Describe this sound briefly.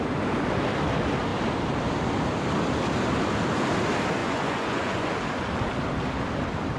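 Sea surf washing against a rocky shore, with wind buffeting the microphone.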